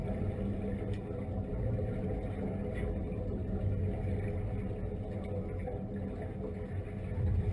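Steady mechanical hum carried through the water, with a few held low tones over a dense low rumble that swells louder near the end.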